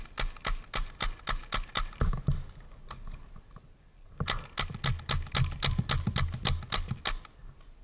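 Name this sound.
toy gun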